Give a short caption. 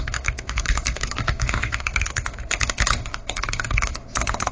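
Continuous fast typing on a wooden-cased TADA68 mechanical keyboard with lubed Gateron Ink Black linear switches on a steel plate, recorded close up. It is a rapid run of keystrokes.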